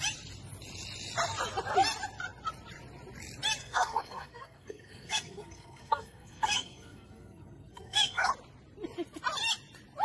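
Bottlenose dolphin making a series of short, high squeaky chirps and whistles, many sliding up or down in pitch.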